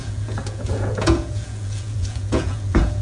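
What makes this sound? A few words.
stirring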